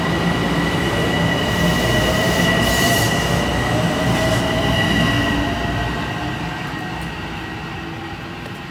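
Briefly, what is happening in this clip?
Electric multiple-unit commuter train pulling away and accelerating past.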